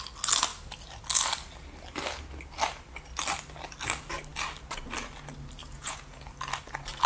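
Tortilla chips coated in nacho cheese sauce being bitten and chewed, a run of irregular crunches, the loudest right at the start.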